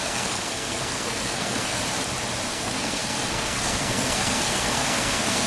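Heavy rain, a steady loud rush, with water pouring off the edges of a flat roof whose drains are overwhelmed.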